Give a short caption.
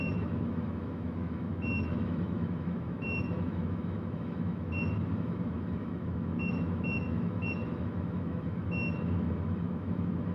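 Precia Molen i20 weighing indicator's keypad beeping: a short, high, single-tone beep with each key press, about seventeen of them at irregular intervals. A steady low rumble runs underneath.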